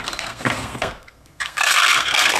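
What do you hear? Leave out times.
Wax pastel crayons and coloured pencils clattering against one another and a clear plastic box as they are packed, in bursts of rattling with short pauses between.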